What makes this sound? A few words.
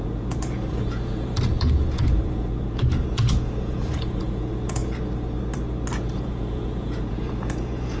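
computer keyboard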